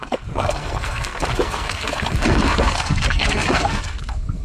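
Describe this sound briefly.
Hooked fish splashing and thrashing at the water's surface as it is fought in to the side of a kayak.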